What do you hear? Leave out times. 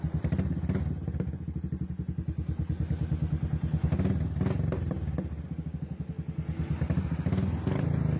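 Royal Enfield Meteor 350's single-cylinder engine running steadily through a newly fitted exhaust pipe, heard close to the exhaust outlet. A low, even firing beat throughout.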